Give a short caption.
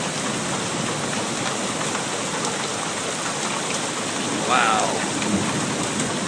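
Steady, drenching rain falling, an even hiss of drops on surfaces.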